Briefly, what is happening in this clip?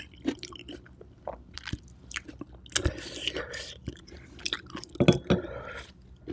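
Close-miked chewing of a large oyster with a chopped garlic, chili and scallion topping: wet, crunchy mouth sounds with many small clicks.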